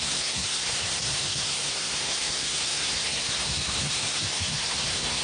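Heavy rain pouring down steadily, a dense even hiss with an uneven low rumble underneath.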